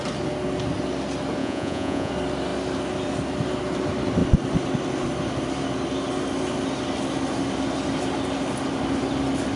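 Steady mechanical hum of urban background noise, with several even tones held throughout. There is a sharp knock about four and a half seconds in.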